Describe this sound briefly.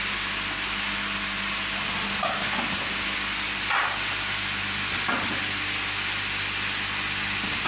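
Cooking-oil filling and capping line running: a steady machine hiss over a low hum from the conveyor and its gear motor, with glass bottles clinking against each other a handful of times at irregular moments.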